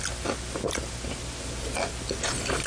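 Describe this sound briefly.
Close-up chewing of spicy raw stingray salad.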